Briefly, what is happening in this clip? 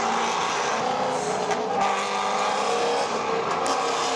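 Maserati GranTurismo MC Trofeo race cars passing one after another at speed, their V8 engines loud.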